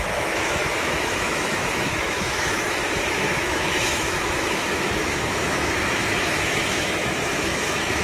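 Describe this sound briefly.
Twin Otter turboprop's engines and propellers running on the ground.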